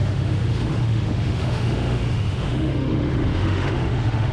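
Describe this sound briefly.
Four-wheeled ATV (quad buggy) engine running steadily while under way, its pitch rising and falling several times as the throttle changes.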